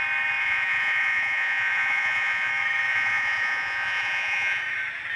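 Model diesel locomotive's MRC sound-decoder horn sounding one long, steady blast through the locomotive's tiny speaker, thin and buzzy with no low end, stopping shortly before the end.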